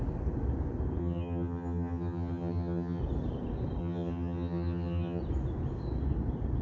Soundscapes > Nature
Birds singing with distant jets and quiet air.